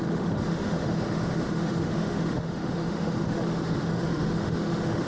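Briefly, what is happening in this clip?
John Deere WTS 9680 combine running at a steady drone while its unloading auger pours grain into a trailer.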